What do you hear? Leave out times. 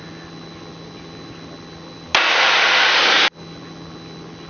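Piper Cherokee's piston engine droning steadily in flight.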